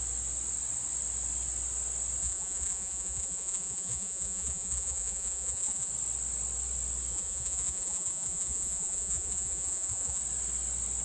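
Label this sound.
insects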